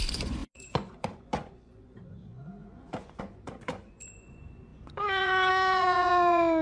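A cat crunching on a dry treat for the first moment, then a few light taps, then one long cat meow of about two seconds that slowly falls in pitch.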